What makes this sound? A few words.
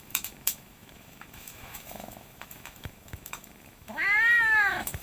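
kitten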